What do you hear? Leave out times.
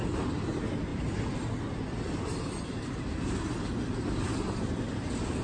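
CSX double-stack intermodal freight train's cars rolling steadily past, a constant rumble of steel wheels on rail with faint repeated clicks as the wheel sets cross rail joints.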